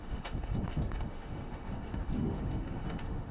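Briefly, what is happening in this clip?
Raleigh Ascent mountain bike rolling over a dirt trail: a steady rumble of tyres on the ground, with irregular clicks and rattles from the bike.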